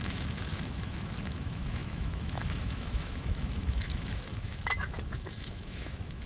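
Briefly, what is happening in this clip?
Wood campfire crackling.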